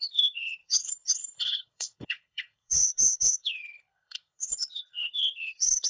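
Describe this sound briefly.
Male hill blue flycatcher singing.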